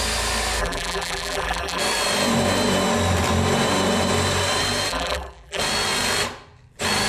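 Makita cordless drill driving a 35 mm forstner bit into wood to bore a concealed-hinge cup hole. It runs steadily for about five and a half seconds, louder and deeper in the middle as the bit bites, then in short trigger bursts with brief pauses.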